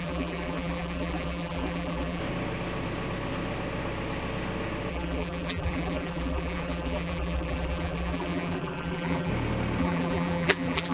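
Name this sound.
boom truck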